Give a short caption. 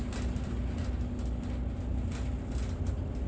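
Inside an Irisbus Citelis 18 articulated bus, its IVECO Cursor 8 diesel engine running steadily, with scattered clicks and rattles from the cabin.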